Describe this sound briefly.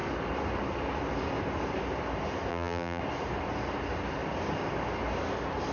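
Interior sound of an MTR Kwun Tong Line M-Train, a Metro-Cammell electric multiple unit, running through a tunnel. A steady, loud rumble of wheels on rail fills the carriage.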